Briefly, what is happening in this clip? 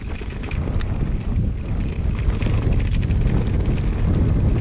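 Orbea Rise electric mountain bike being ridden along a trail: tyres rolling and the bike rattling, with many small clicks and knocks, under wind rushing over the microphone.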